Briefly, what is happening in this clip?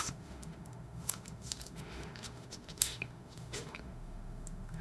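A person chewing and biting large-shrimp nigiri sushi, with many sharp, irregular wet mouth clicks through the chewing.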